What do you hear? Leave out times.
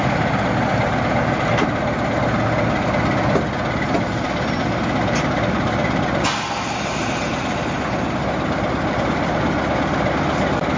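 Class 47 diesel locomotive D1842 running into the platform.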